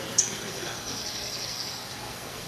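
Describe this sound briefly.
Wild birds singing.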